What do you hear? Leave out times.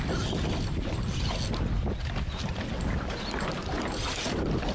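Wind buffeting the microphone over a boat on open water, with a scatter of small clicks and knocks.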